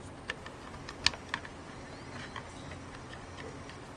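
A few faint, sharp clicks of SATA cable connectors being handled and pushed onto a 2.5-inch hard drive, the sharpest about a second and a quarter in.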